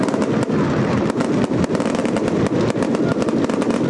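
Daytime fireworks display firing fast: a dense, continuous stream of sharp bangs and crackles with no break, as many small white reports burst in the sky above red smoke effects.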